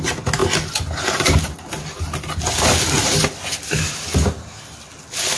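A cardboard headset box being opened by hand: irregular knocks and scrapes of cardboard, with rustling of the plastic-wrapped headset as it is lifted out.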